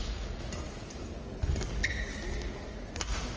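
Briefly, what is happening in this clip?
Badminton rally: sharp cracks of rackets striking the shuttlecock, with short high squeaks of players' shoes on the court mat.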